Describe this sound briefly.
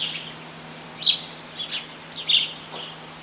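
Birds chirping: many short, high chirps in quick clusters, coming again and again, over a faint steady low hum.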